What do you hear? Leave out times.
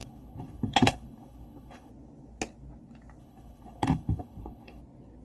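A few faint, scattered clicks and rustles of hands handling hair and bobby pins as a clip-in ponytail is pinned in place.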